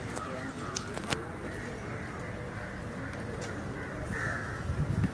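Murmur of distant voices from a seated outdoor crowd, with birds calling a few times, twice close together near the end.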